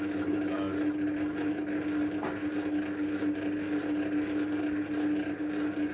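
Electric cable-stripping machine switched on: its geared motor starts abruptly and runs steadily with a constant hum. A single click about two and a half seconds in.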